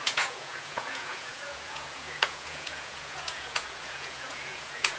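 A few scattered, sharp little clicks and taps of small metal parts handled by hand: the cam gear and cam housing of a Saito FA-120 model four-stroke engine being worked apart.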